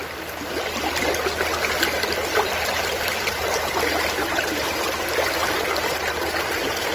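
Shallow river water rushing steadily over rocks in a small rapid.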